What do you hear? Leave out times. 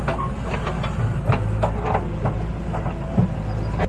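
Diesel engines of a Mahindra 575 DI tractor and a JCB backhoe loader running steadily, with scattered knocks and clatter from the backhoe's bucket digging into earth and stones.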